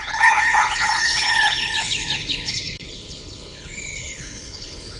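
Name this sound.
rooster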